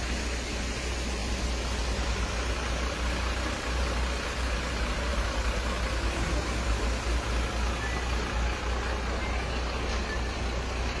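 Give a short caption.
A vehicle engine running steadily, a continuous low rumble under outdoor background noise, with faint voices.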